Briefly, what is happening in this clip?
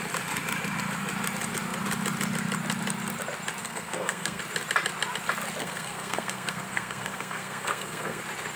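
Nimki dough pieces deep-frying in a kadai of hot oil as they are slid in.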